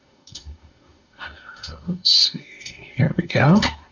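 A few faint, scattered clicks, with a short, quiet murmur of voice near the end.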